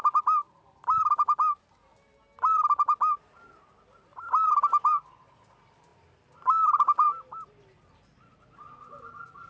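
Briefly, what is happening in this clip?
Zebra dove (perkutut) cooing: a soft stuttering trill first.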